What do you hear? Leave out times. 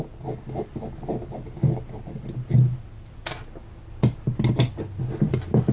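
Screwdriver working screws out of a lever lock's metal case, with scattered irregular clicks, scrapes and small metallic knocks as the lock parts are handled on a desk.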